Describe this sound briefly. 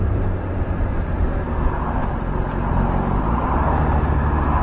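Suzuki GSX-R1000's inline-four engine under way, with wind and road rush.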